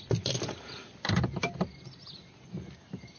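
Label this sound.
ratchet wrench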